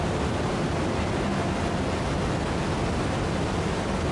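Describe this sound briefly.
Waterfall rushing: a steady, even noise of falling water.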